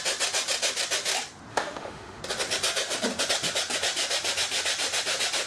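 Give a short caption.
Hand sanding or rubbing the outside of a white model-aircraft fan pod tube with a small abrasive pad, in long runs of fast back-and-forth strokes. The runs break off in short pauses.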